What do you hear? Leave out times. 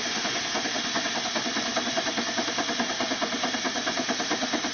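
Advance steam traction engine working hard under load on a belted dynamometer: a fast, even beat of exhaust chuffs from the stack.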